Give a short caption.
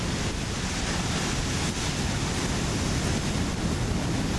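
Ocean surf breaking and washing over a rocky shore, a steady rushing roar, with wind buffeting the microphone.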